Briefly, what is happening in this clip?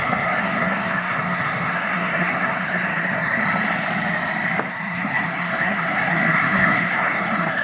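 Electric kitchen machine running at high speed, mixing and kneading pizza dough. Its motor whine rises as it spins up, holds steady.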